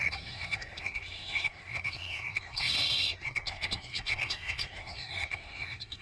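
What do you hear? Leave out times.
A dense chorus of calling animals: rapid, repeated chirps and trills overlapping throughout.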